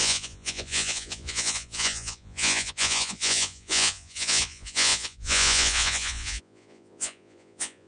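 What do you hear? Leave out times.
Slime being squeezed and kneaded by hand, close-miked: a dense run of sticky crackling clicks.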